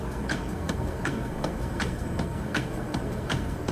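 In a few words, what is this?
ticking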